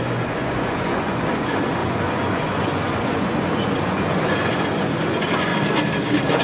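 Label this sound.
car engine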